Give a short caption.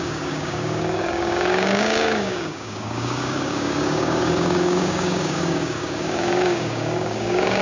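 Mega truck engines running loudly and revving repeatedly, the pitch climbing and falling again several times.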